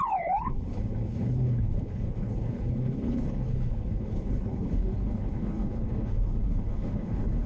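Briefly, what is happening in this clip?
Emergency vehicle's siren heard from inside the cabin.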